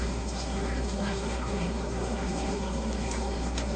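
Aquarium sponge filters bubbling steadily as air rises through their lift tubes, over a constant low hum.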